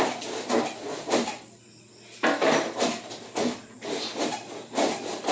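Repeated scraping strokes, about three a second, with a short pause about one and a half seconds in.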